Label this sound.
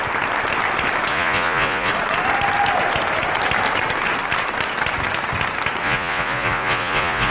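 applause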